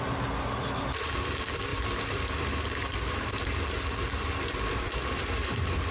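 Sliced onions frying in oil in a steel pot: a steady sizzle with fine crackles, starting suddenly about a second in.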